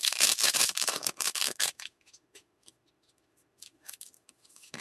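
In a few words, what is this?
card pack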